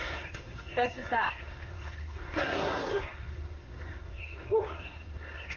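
Water from a garden hose spray nozzle splashing over a man's face and cupped hands as he rinses pepper spray from his eyes. A noisy sputtering splash comes a little before halfway, with short voice sounds about a second in and one sharp burst near the end.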